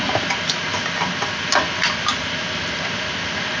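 A few faint computer mouse clicks over quiet room tone, the clearest three in quick succession about two seconds in.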